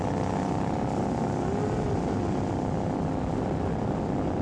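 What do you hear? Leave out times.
Mirage 250 motorcycle engine running under way, heard from a camera on the bike.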